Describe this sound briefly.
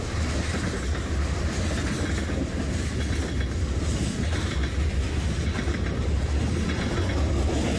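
Tank cars of a long oil train rolling past: a steady rumble with a regular clickety-clack of the wheels over rail joints.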